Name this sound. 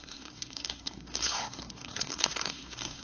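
card pack wrapper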